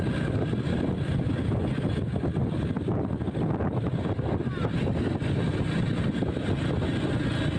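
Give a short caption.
Sport motorcycle engine running steadily at low speed while riding over a rough, rocky dirt road, with road noise.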